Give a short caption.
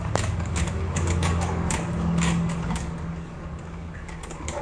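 A utensil clicking and scraping against a plastic bowl as a thick biscuit-and-chocolate mixture is stirred by hand.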